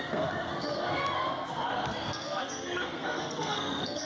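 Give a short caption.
Indoor basketball game in a gym: spectators and players calling out over a basketball bouncing on the hardwood court.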